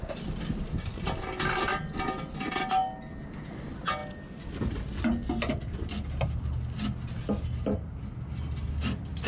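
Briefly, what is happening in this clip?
Metal Steeda jacking rail being worked into place under a Mustang's subfloor.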